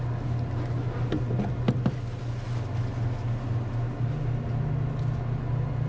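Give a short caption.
Sandwich making at a fast-food counter: a steady low machine hum throughout.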